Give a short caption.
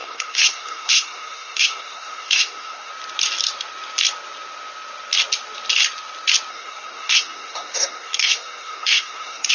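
GiiKER i3SE smart cube (a 3×3 Rubik's-type puzzle cube) being turned by hand.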